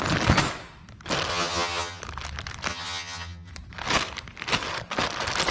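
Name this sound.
plastic bag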